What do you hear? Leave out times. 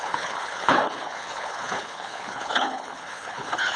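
Beaten egg frying on a flat-top griddle: a steady sizzle that slowly dies down.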